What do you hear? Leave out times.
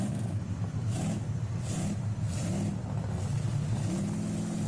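Heavy engines running hard as a pickup truck stuck in deep mud is towed out by a wheel loader.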